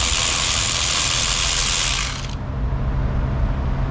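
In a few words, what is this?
electric ratchet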